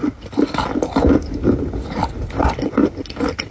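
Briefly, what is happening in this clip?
A person biting and chewing chunks of chalk coated in wet clay paste: many sharp crunches in an uneven run, with softer chewing between them.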